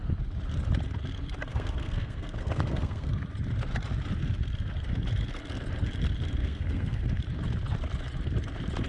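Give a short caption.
Mountain bike ridden over a dry, stony dirt trail: tyres crunching on gravel and loose stones, with the bike rattling and knocking over bumps, and a low rumble of wind on the microphone.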